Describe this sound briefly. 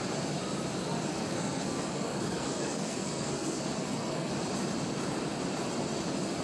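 Steady rushing background noise at an even level, with faint voices underneath.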